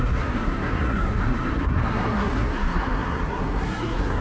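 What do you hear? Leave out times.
City street ambience: a steady hum of road traffic from cars passing on a multi-lane road.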